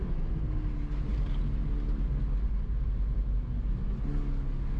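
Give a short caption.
Stock Toyota GR86's 2.4-litre flat-four engine, heard from inside the cabin, being driven hard.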